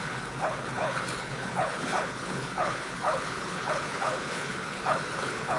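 A dog barking over and over in short yips, about two a second, over the steady low running of a pickup truck engine.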